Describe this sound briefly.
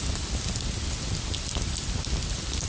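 Campfire crackling, with irregular sharp pops of burning wood.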